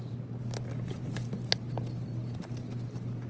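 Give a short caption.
Handling of paper, tape and a cardboard tube while a rainstick is put together: small clicks and rustles.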